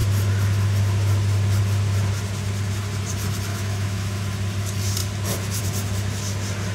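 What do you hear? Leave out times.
Pencil scratching on paper in short sketching strokes, over a steady low hum.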